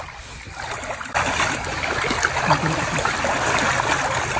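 River water sloshing and splashing around people wading through it. The noise gets suddenly louder and denser about a second in.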